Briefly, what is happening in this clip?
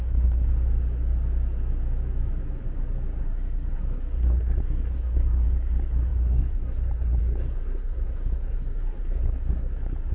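Interior running noise of a 500 series Shinkansen bullet train at a vestibule door: a steady low rumble with an even hiss above it.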